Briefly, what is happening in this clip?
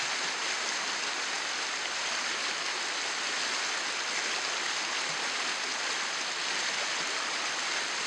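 Muddy floodwater rushing down a channel, a steady roar of moving water.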